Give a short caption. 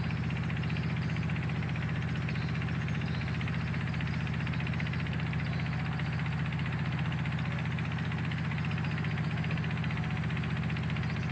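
River car ferry's engine running steadily while under way, a constant low hum with no change in pitch or level.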